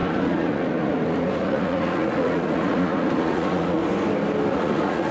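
Winged 410 sprint cars' V8 engines running at speed around a dirt oval during hot laps. The engines are loud and steady, and their pitch rises and falls gently as they go through the turns.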